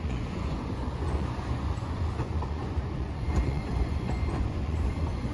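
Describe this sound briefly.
An articulated low-floor Hiroden street tram rolling past, its low running rumble overlaid with a quick run of wheel clacks as it crosses the rail junction. Road traffic runs beneath it.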